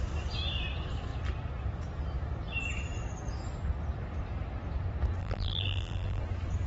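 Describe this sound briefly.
A bird calling repeatedly.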